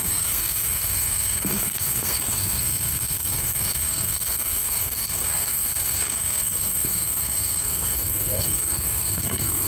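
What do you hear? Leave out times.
Steady, high-pitched chorus of insects trilling in the grass.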